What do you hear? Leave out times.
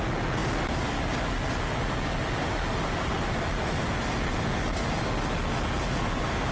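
Steady low rumble of a car being driven on a highway, heard from inside the cabin: engine, tyre and wind noise with no marked changes.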